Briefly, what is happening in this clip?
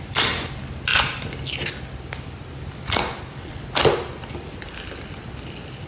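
Hands squishing and pressing glossy slime, giving irregular sharp wet pops and clicks.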